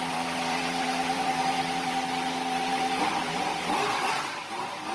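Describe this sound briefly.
Formula 1 car engines running in a paddock garage.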